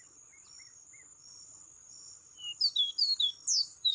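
Caboclinho (a Sporophila seedeater) singing a quick run of sharp whistled notes that slide downward, starting a little past halfway, over a steady high insect trill.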